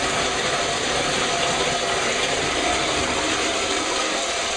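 Bathtub faucet running, water pouring steadily from the spout into the tub.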